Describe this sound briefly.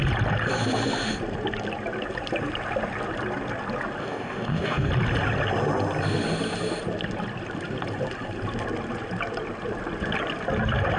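Scuba diver's regulator breathing heard underwater.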